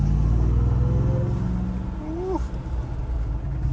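Ram TRX's supercharged 6.2-litre V8 heard from inside the cabin as a deep drone under hard acceleration, easing off and dropping in level a little past halfway as the truck is braked hard.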